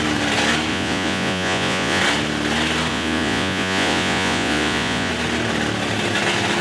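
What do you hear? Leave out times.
Retired Chevy Monza race car's engine running just after its first start in years, revved up and down over and over on the throttle to keep it alive. It won't idle on its own, which the owner puts down to a giant vacuum leak.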